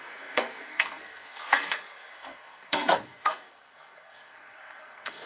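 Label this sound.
kitchen utensils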